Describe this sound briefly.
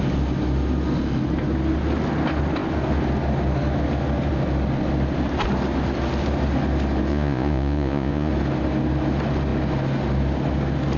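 Diesel engines of amphibious excavators running steadily under load while digging swamp mud, with a few sharp knocks from the working machines.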